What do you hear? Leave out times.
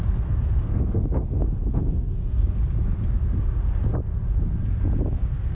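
Heavy wind buffeting the microphone while riding at speed: a constant loud low rumble with irregular gusts.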